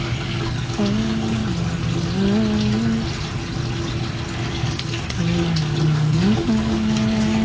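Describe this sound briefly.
A girl humming a wandering tune softly to herself in short phrases with gaps between them, over a steady low background hum and faint hiss.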